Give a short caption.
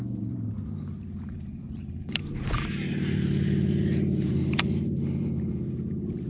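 Small outboard motor on a small fishing boat running.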